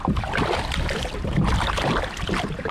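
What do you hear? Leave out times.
Wind rumbling on the microphone, with small waves splashing and knocking against a kayak hull in irregular short slaps.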